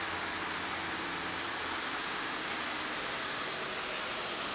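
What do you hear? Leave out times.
Vehicle engine running steadily: a constant low hum under an even hiss.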